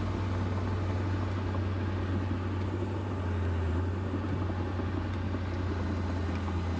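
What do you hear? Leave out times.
Heavy diesel engine of earthmoving machinery running steadily, a continuous low engine note.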